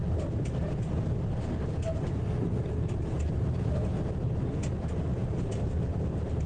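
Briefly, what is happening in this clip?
DSA-class diesel locomotive running steadily under way as heard from the cab, a loud low engine drone with the wheels clicking irregularly over the rails.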